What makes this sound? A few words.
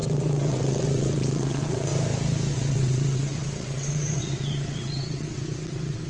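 vehicle engine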